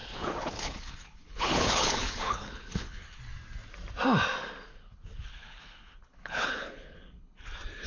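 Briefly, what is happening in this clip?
A climber's hard, irregular breathing and gasps as he works up a sandstone chimney, mixed with scraping against the rock and the clinking of carabiners and cams on his rack.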